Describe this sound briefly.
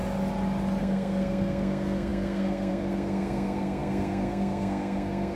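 Siemens C651 electric train heard from inside, humming steadily: a low hum with several higher steady tones from its electrical equipment, none rising or falling in pitch.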